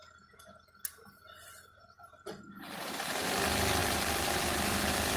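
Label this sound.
sewing machine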